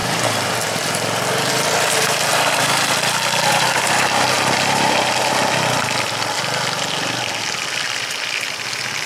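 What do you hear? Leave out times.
Motorcycles and cars driving past on a dirt road, engines running.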